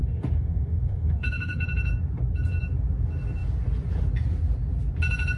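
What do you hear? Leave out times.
A phone alarm ringing.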